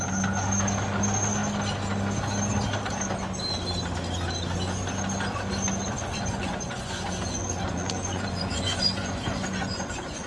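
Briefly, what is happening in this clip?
Caterpillar D6R XL bulldozer's diesel engine running steadily at working speed.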